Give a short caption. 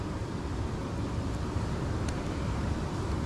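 Steady, even rushing noise with no pitch, growing slightly louder.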